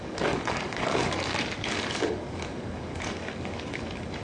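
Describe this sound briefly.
A smartphone countdown timer alarm goes off as the countdown reaches zero, playing a ringtone of repeating bright tones in three bursts.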